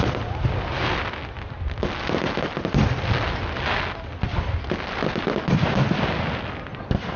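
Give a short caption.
Aerial firework shells bursting in the sky: a series of sharp bangs with echoing tails, some single and some in quick clusters.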